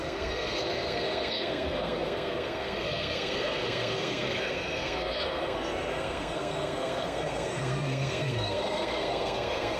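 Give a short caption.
A radio-controlled scale model tractor runs steadily while pulling a loaded tipper trailer through soil, with people talking in the background.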